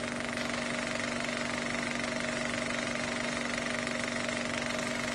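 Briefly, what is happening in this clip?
A steady, unchanging drone made of a few held tones over a hiss, with no breaks or events.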